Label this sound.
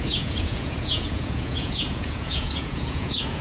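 vehicle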